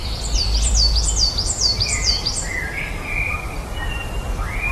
Quaix-en-Chartreuse, France - Quiet wood
Very quiet ambiance in the woods, birds singing and a lot of soothing silence.
30 March 2017, 17:30